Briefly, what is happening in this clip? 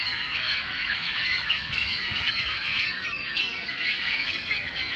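A large flock of gulls calling all at once as they take off and circle overhead.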